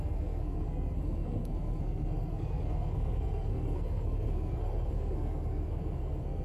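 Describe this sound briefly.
A bus's engine and road noise heard from inside the cabin.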